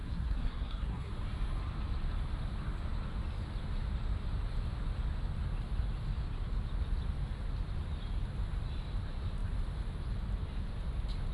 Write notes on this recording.
in the Park, Bird calls, Walking along the ecological pool